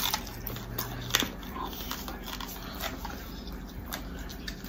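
A person chewing a mouthful of food with faint, scattered wet mouth clicks and smacks, as in eating ASMR.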